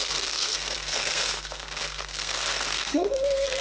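Tissue paper crinkling and rustling as it is unsealed and folded back inside a cardboard box, an irregular rustle lasting about three seconds.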